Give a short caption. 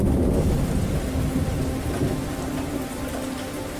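Steady rain falling, with thunder.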